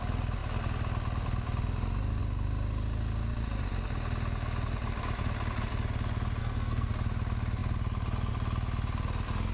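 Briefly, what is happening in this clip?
BMW R1200 GS Adventure's boxer-twin engine running at road speed with wind noise on the microphone.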